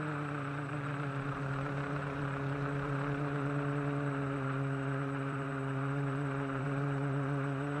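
A quadcopter's brushless motors and propellers give a steady, loud hum, the motor pitch stepping up slightly near the end as the throttle is raised.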